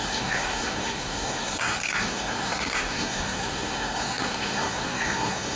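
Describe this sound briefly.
A cat eating from a plastic bowl: faint, irregular clicks of chewing, with a few sharper ones now and then.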